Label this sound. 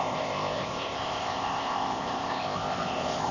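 pickup engine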